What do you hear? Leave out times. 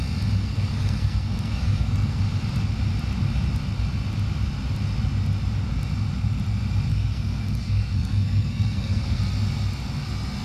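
Supermoto motorcycle engine running steadily through a long wheelie, with wind rushing over the microphone.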